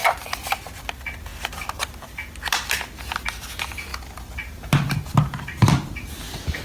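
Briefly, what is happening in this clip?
Handling noise from a small plastic handheld TV.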